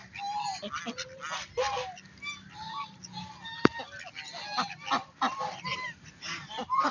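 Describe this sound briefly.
A flock of domestic ducks and geese calling, with many short, overlapping quacks and honks.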